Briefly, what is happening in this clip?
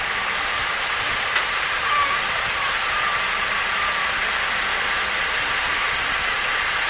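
Steady, even outdoor background noise, a hiss-like wash with no distinct sounds standing out.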